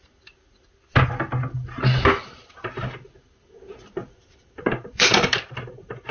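Insulated diagonal side cutters biting through 10 mm² single-core copper cable (PV1 10), with sharp snips about two seconds in and again about five seconds in, and the cable rustling as it is handled. The cut goes through without strain.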